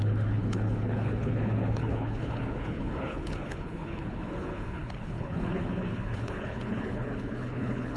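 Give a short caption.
A motor vehicle passing.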